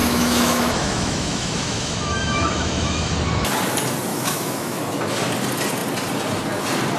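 Foundry and factory machinery noise: a dense rushing, clattering din with a steady hum that stops about half a second in. The sound changes abruptly several times, cut together in segments.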